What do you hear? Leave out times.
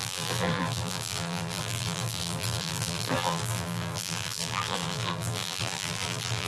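Plastic-foil seasoning packets of instant ramen crinkling as they are torn open and squeezed out over a bowl.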